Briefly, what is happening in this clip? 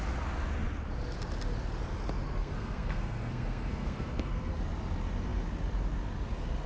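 Steady street traffic noise.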